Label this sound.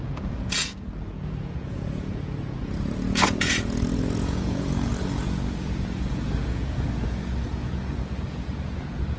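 traffic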